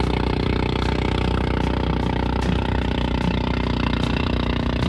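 Outrigger fishing boat's engine running steadily, an even, unchanging drone.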